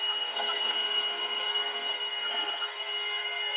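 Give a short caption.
Shapeoko XXL CNC router's spindle running with a steady high whine as its bit carves grooves into painted plywood.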